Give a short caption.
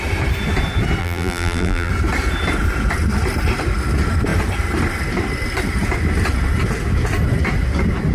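LNER express passenger train passing close.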